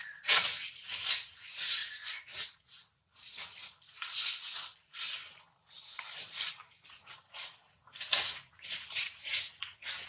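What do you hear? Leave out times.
Dry fallen leaves rustling and crackling in irregular bursts as the monkeys shift about on the leaf litter.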